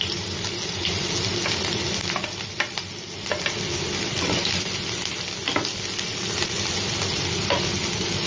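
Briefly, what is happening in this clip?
Chopped onions sizzling steadily in a little hot oil in a non-stick frying pan.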